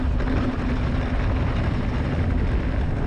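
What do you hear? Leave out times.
Continuous wind rush on the camera microphone with a low rumble of tyres on a rough dirt track, as from riding a mountain bike.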